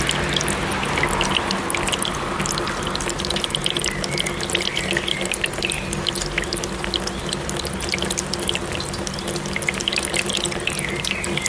Wojska Polskiego / Mickiewicza - Storm is over, water lasts.
Worm, sunny day. Short, strong storm. House on the corner. Downpour residue dripping from the roof into the gutters.
Zoom h4n fighting his next battle with moisture.